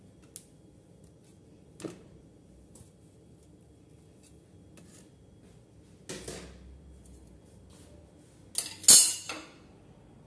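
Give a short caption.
Beef trotters being set and shifted by hand inside a stainless steel pressure cooker pot: scattered soft knocks and bumps against the metal.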